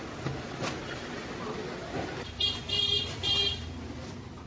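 Vehicle horn honking three short times in quick succession over a steady rumble of road traffic, with a couple of sharp knocks.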